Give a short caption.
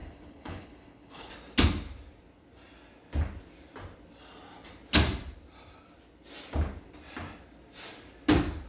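Repeated thuds of feet landing on a homemade wooden plyometric box and stepping back down to the floor during box jumps.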